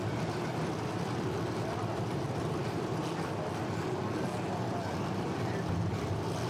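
Demolition derby car engines running, a loud steady drone of several big engines idling and moving on a dirt arena floor.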